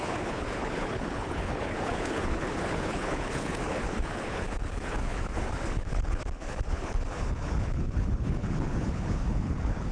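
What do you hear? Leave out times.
Whitewater river rushing steadily over rocks.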